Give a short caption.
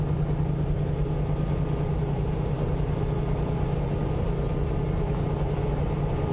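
Semi-truck diesel engine and road noise heard from inside the cab, a steady low drone while cruising at highway speed.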